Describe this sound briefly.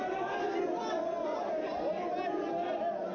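Spectators' voices talking and calling out over one another, a steady babble of crowd chatter.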